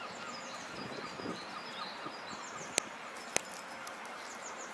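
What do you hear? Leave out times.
Birds chirping and singing in short, repeated, high falling notes over steady background noise, with a few sharp clicks scattered through.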